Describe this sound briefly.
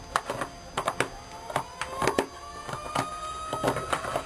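Dalmatian chewing and crushing a plastic PET bottle: rapid, irregular crackling and crunching of thin plastic.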